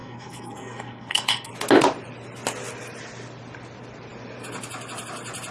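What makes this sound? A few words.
marker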